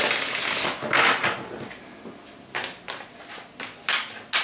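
Tarot cards being shuffled by hand, the rustling fading out with a short final burst about a second in, followed by a few sharp clicks and taps of the cards being handled.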